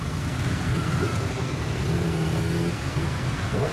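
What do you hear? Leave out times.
Many motorcycle engines idling and pulling away one after another. Several bikes rev up and back down as they ride past close by.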